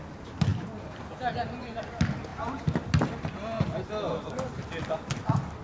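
Futsal ball kicked and bouncing in play: several sharp thuds, the loudest about half a second in, with players calling out to each other between them.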